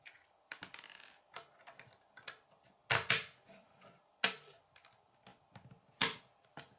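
Plastic K'nex connectors and rods clicking and snapping together as they are pressed into place, with a few louder snaps, the first about two and a half seconds in, among scattered small clicks.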